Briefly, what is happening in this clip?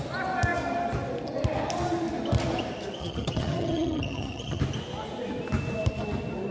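A basketball bouncing on the court floor again and again at an uneven pace, with players' voices calling out over it.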